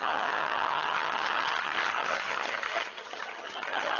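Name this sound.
audience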